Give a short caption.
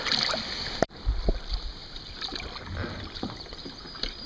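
Kayak paddles dipping into calm creek water: quiet, irregular splashes and drips of paddle strokes, louder in a few passages.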